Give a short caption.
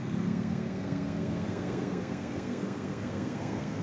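Electric commuter multiple-unit train running away along the tracks, a steady low rumble that slowly fades as it recedes.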